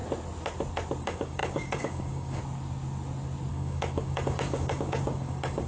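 Light, irregular clicks, a few a second, from a computer mouse's scroll wheel as a web page is scrolled, over a faint steady low hum.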